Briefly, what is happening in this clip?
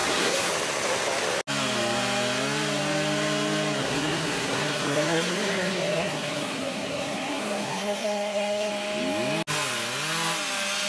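Gas chainsaw cutting through the limbs of a fallen tree, its engine revving hard and repeatedly dropping and climbing in pitch as the chain bites into the wood.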